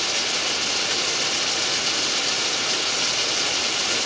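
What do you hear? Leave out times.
Chopped onions, bell peppers and sliced sausage sizzling steadily as they sauté in a pot.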